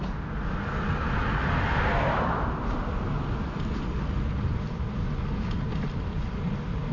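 A car passing the cyclist on the road, its tyre and engine noise swelling to a peak about one and a half seconds in and then fading. Under it runs a steady low rumble of wind on the camera microphone.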